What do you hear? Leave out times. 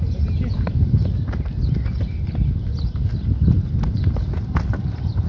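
Wind rumbling on the microphone, with scattered sharp knocks of a football being kicked and running footsteps on asphalt. Faint distant voices of players calling are heard now and then.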